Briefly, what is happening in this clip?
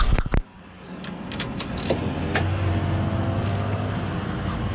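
Metal clinks and clicks of a ratchet and socket being handled and worked on a bolt.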